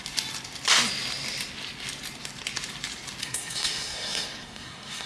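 Crinkling and rustling of small plastic treat bags and ribbon being handled and knotted, with scattered crackles and one sharp, loud rustle about half a second in.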